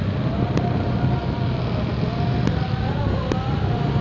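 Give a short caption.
Motorcycle engine running steadily while riding, with road and wind noise.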